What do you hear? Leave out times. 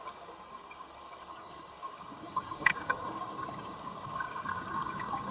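A scuba diver's regulator heard underwater.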